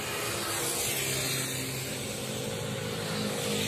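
Motor scooters passing on the road, their small engines humming as they go by over the general hiss of traffic, growing a little louder near the end as more approach.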